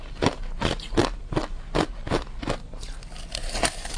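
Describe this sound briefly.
Clear ice being chewed and crunched between the teeth.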